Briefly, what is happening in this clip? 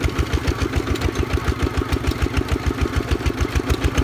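Single-cylinder diesel engine of a two-wheel walking tractor running steadily under load as it pulls a disc plough, a fast even run of firing pulses.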